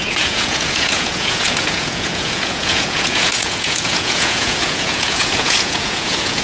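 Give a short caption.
Leaves and dry stems rustling and crackling as a person pushes through forest undergrowth, with scattered sharp snaps of twigs and leaf litter.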